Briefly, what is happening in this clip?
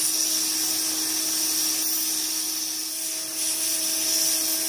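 Hot air rework gun blowing steadily: an even rushing hiss over a steady hum. It is heating the solder joints to lift a damaged IR sensor off a circuit board.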